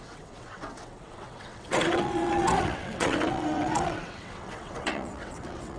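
Tow truck's winch motor being run from the rear controls, whining in two runs of about a second each, starting abruptly about two seconds in, with a few lighter knocks after.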